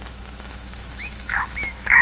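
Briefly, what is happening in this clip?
Short bird calls in a few scattered groups, with faint high chirps between them.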